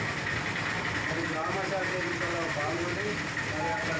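A man speaking in a hall over a steady, noisy background hum that runs throughout.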